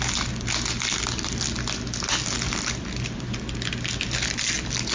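The foil wrapper of a trading-card booster pack crinkling and tearing as the pack is opened and handled, with a sharp click a little over two seconds in.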